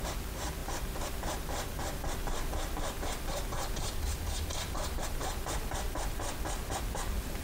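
Paintbrush dabbing oil paint onto a canvas in short, even strokes, about four a second, faint.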